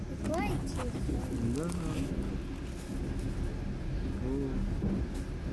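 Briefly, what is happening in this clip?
Steady low rumble of a moving passenger train heard from inside a sleeper compartment, with a few short bits of quiet speech over it.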